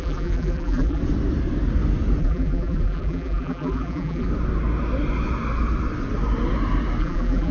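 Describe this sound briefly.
Busy city intersection: a steady low rumble of passing cars and buses, with passers-by talking faintly in the background.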